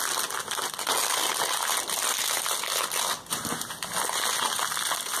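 Clear plastic packet crinkling and crackling as a bundle of glitter ribbons is pushed back into it by hand.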